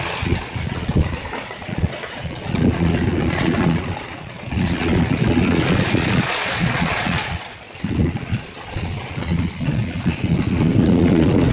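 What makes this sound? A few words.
wind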